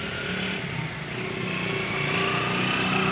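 Diesel tractor engine running steadily, swelling a little about two and a half seconds in.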